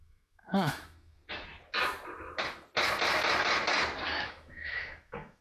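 Light knocks, clicks and rattling from handling a clothes dryer's top panel and timer housing, scattered at first and densest in the middle for about a second and a half.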